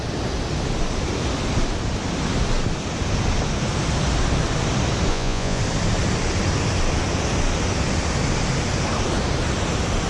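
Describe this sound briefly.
Steady rushing of fast-flowing water with a deep low rumble.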